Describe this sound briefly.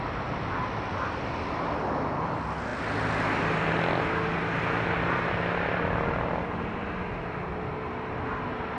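The twin Rolls-Royce BR710 turbofans of a Gulfstream G550 at taxi power.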